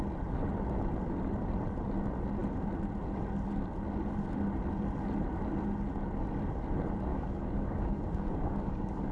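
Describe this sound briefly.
Steady wind rumble on a bicycle-mounted camera's microphone as the bike rolls along at riding speed, with a steady low hum underneath.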